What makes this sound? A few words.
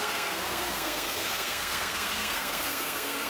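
train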